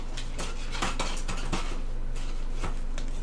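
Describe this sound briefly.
Trading cards and their packaging being handled: scattered soft clicks and light rustles over a steady low electrical hum.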